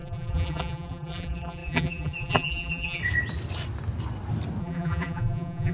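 Metal knife and fork clicking and scraping against a stone slab as grilled kebab pieces are pushed off a skewer, with a few sharp clicks and a brief high squeak near the middle that steps down in pitch.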